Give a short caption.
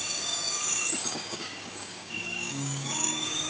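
Children's battery-powered ride-on toy car running.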